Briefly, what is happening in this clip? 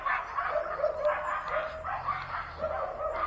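A dog barking and yipping over and over in a quick run of short calls.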